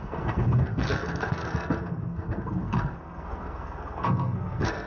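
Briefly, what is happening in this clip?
Red oak firewood rounds tumbling out of a tractor's front-end loader bucket into a dump truck bed.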